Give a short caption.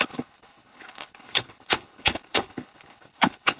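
Steel chisel struck with a mallet, chopping a square mortise into a wooden bed leg: sharp taps in quick groups of three to five, with short pauses between the groups.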